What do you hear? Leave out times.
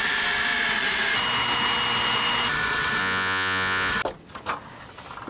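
Cordless drill running at a roof fan's mounting flange.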